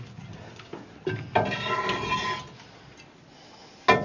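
Light metal knocks and clinks as the metal column of a Whitlock steering pedestal is slid down over its base, with a pitched ringing scrape for about a second starting about one and a half seconds in, and a louder knock near the end.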